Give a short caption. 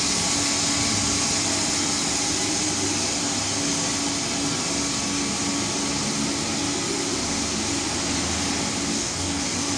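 Drum coffee roaster running: a steady machine whirr with a low, even hum.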